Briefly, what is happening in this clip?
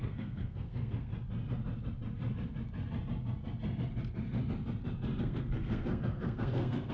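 Nevada Northern Railway 2-8-0 steam locomotive No. 81 approaching under steam.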